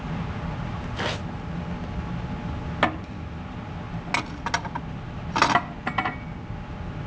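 Kitchenware being handled on a counter: a handful of sharp clinks and knocks of glass and metal, the busiest cluster about five and a half seconds in, where one clink rings briefly. Under them runs a low steady hum.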